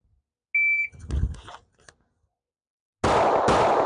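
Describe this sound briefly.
A shot timer gives one short beep.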